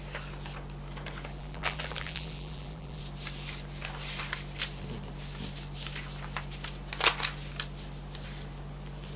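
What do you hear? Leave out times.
Sheets of paper rustling, sliding and crinkling as they are handled and folded, in short scattered crackles over a steady low hum.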